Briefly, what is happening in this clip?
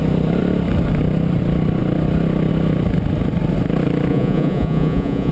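Dirt bike engine on a forest trail.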